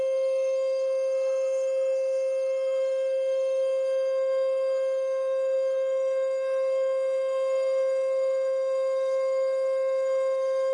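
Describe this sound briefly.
E.D. Bullard 3H27 "Weltex" outdoor warning siren sounding the steady Alert signal: one loud, unchanging pitch with strong overtones.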